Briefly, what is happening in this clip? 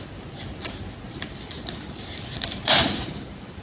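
Scattered light clicks and crinkles of paper stickers being peeled off their backing and pressed onto a paper plate.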